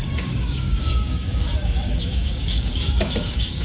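A small wiry-coated dog giving a long, faint, drawn-out howl, with a couple of short sharp sounds near the end, over a steady low rumble.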